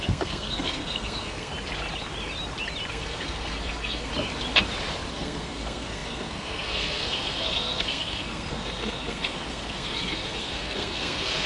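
A faint chorus of many bird species singing and calling, with many overlapping high chirps and trills. A single sharp knock comes about four and a half seconds in.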